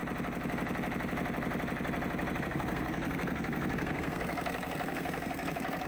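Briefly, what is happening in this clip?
An engine running steadily at a low, even speed.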